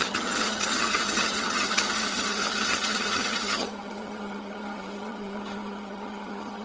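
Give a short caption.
Arc welding.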